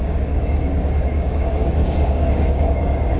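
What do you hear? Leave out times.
A GE and an EMD diesel-electric freight locomotive pass close by in turn, each with a deep, heavy engine drone. The first is loudest early on.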